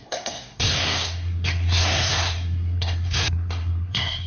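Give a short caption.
Hand tools working on a Suzuki SV650 engine: ratchet clicks and clinks and knocks of metal parts in quick irregular strokes.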